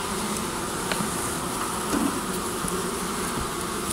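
Honeybees buzzing in an open hive: a faint, steady hum from the colony.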